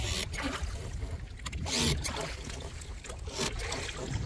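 Small inflatable dinghy underway: water rushing and splashing along the hull, with wind rumbling on the microphone.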